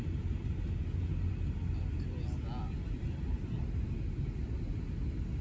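Airliner cabin noise: the steady low rumble of the engines and airflow heard from inside the cabin in flight.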